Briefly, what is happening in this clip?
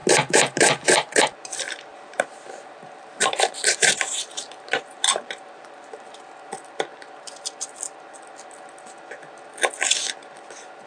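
Kitchen knife chopping on a wooden cutting board.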